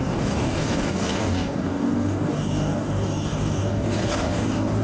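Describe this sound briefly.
Diesel bus engine heard from inside the saloon: it idles steadily at a stop.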